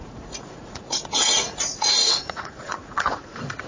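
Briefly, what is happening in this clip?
Tent pole sections clinking and rattling as they are handled and slotted together.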